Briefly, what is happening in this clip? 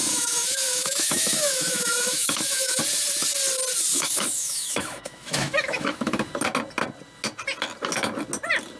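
Angle grinder with an abrasive disc grinding steel square tubing: a steady hiss over a motor whine whose pitch wavers as the disc bites.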